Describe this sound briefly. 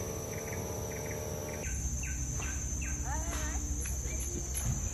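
Tropical forest insects buzzing steadily at a high pitch.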